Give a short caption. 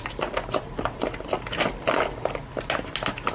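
Foil-laminate ration pouch crinkling and crackling as it is squeezed and shaken to empty rehydrated rice out of it, in irregular bursts throughout.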